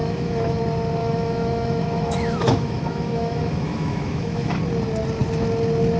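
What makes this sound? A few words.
backhoe loader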